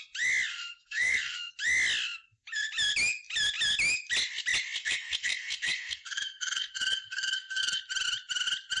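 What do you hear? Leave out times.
Domestic canary singing.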